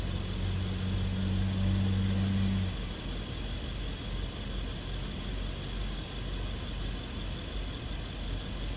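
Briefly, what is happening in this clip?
Steady traffic and engine noise around a stopped car.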